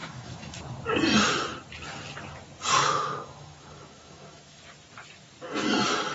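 A man breathing out hard with each dumbbell curl under exertion: three loud, forceful breaths about one, two and a half and five and a half seconds in, with quieter breathing between.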